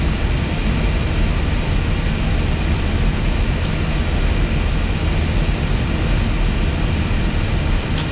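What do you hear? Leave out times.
Steady cabin noise on an Airbus A320 flight deck: a constant low rumble with a few faint steady tones above it, unchanging throughout.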